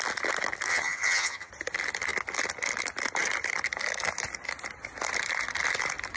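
Plastic dog-food bag crinkled and squeezed in the hands close to the microphone, a dense, irregular run of crackles.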